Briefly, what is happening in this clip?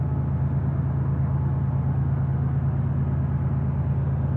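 Diesel engines of a lash-up of Union Pacific GE ES44AC (C45ACCTE) freight locomotives running as a steady low drone that slowly grows louder as the train approaches.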